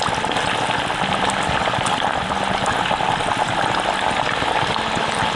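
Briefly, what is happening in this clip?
Sooji-and-potato puris deep-frying in hot oil in a stainless-steel pan: a steady, dense sizzle and crackle as the dough rounds are slipped into the oil one after another.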